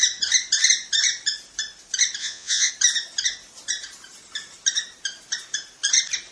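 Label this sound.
cockatiel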